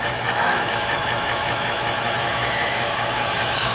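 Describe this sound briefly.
Chef's Choice electric knife sharpener running, with a steel knife blade drawn through its third-stage polishing slot against the spinning discs.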